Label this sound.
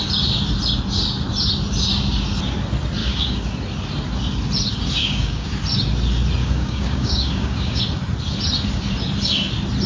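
bird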